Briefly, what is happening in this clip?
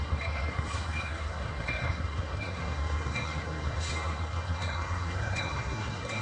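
CSX diesel-electric locomotive rolling slowly through a rail yard, its engine giving a deep, steady rumble.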